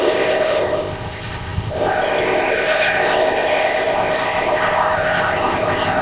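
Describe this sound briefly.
Diesel freight locomotive's multi-chime air horn blowing a series of blasts, long, long, short, long.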